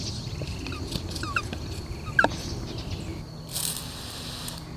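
A plastic hand-pump garden sprayer being fitted and handled, giving a few small clicks, with a brief hiss about three and a half seconds in. Under it is a quiet outdoor background with a few faint short chirps.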